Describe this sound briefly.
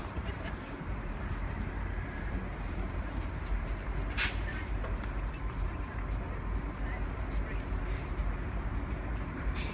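Steady low rumble of a GO Transit diesel train standing at the platform with its doors open.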